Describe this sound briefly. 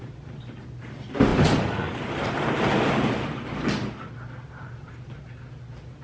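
Plastic ball-pit balls rustling and clattering as two huskies move about in an inflatable ball pit.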